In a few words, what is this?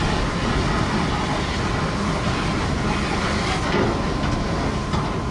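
fire hose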